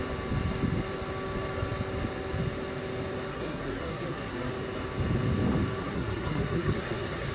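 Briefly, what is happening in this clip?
Steady industrial drone of a coal-fired thermal power station's machinery.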